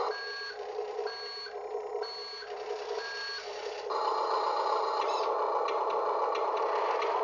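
The RC dump truck's reverse warning beeper sounds about four evenly spaced beeps over a steady running hum from the model. About halfway through the beeps stop and the hum grows louder.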